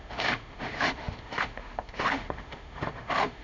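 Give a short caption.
Bark being scraped and pried off a Douglas fir log with a long-handled debarking tool.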